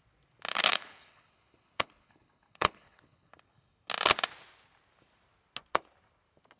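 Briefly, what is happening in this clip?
Aerial fireworks going off in quick succession.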